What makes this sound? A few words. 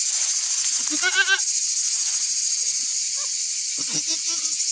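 goat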